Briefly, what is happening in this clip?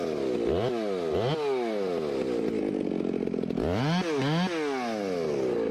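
Makita gas chainsaw bucking a conifer log.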